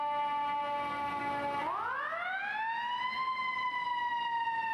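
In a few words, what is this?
fire engine siren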